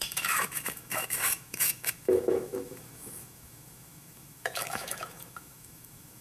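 A measure of Chartreuse being poured with a bar jigger: faint drips and light clinks of glassware for about three seconds, then another short spell of clinks about four and a half seconds in.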